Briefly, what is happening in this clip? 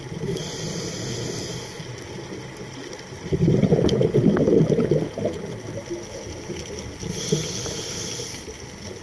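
Scuba diver breathing through a regulator underwater: a short hiss of air on each inhale.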